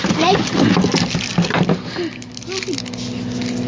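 Cardboard rifle box and its packing being handled: several sharp knocks and rustles in the first two seconds, then quieter, with a faint steady hum underneath.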